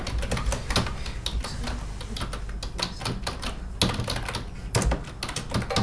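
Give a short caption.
Typing on a computer keyboard.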